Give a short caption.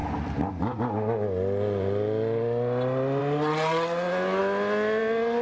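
Yamaha XJ6 motorcycle's inline-four engine accelerating hard through the gears.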